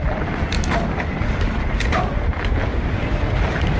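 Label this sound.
mountain bike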